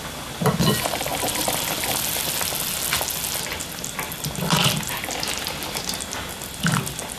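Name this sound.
cooking pot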